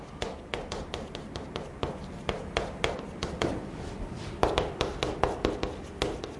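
Chalk writing on a chalkboard: a quick, uneven run of sharp taps as the chalk strikes the board with each stroke.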